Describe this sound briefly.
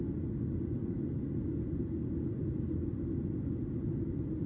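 Steady low rumble inside the cabin of a Boeing 737-800 in flight: CFM56-7B turbofan engine noise and airflow, even and unbroken, with a faint steady high tone above it.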